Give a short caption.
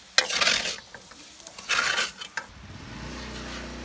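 Metal spatula scraping and tossing noodles in a steel wok during stir-frying.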